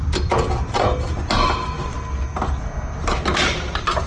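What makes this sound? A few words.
screwdriver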